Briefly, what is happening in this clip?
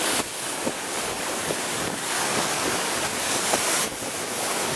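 Rough sea waves surging up and crashing against a stepped concrete sea wall.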